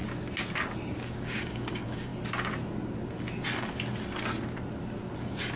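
Paper pages of a handwritten notebook being flipped by hand, a short rustle about once a second, over a steady low hum.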